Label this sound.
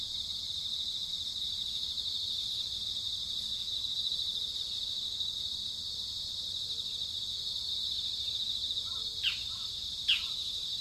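bird and insects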